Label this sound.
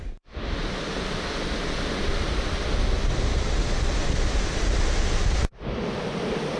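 river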